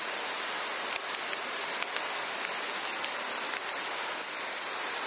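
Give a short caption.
Steak sizzling in a cast-iron skillet over a wood fire, a steady hiss with the fire crackling in small sharp pops.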